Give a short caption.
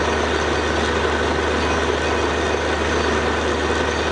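Truck-mounted borewell drilling rig running under load while drilling: a loud, constant engine drone with a steady hum, unchanging throughout.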